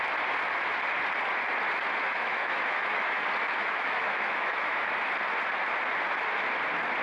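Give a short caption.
Large crowd applauding steadily in a long ovation.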